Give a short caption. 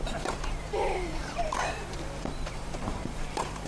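Tennis rally on a grass court.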